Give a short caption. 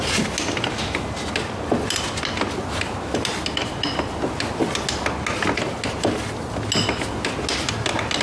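Hand ratchet wrench clicking in quick irregular runs, with metal clinks, as a power-steering line fitting is worked loose.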